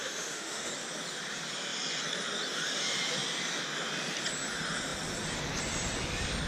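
Electric radio-controlled touring cars racing round a track, their motors giving a high-pitched whine that swells and fades as the cars pass. A low rumble comes in about four seconds in.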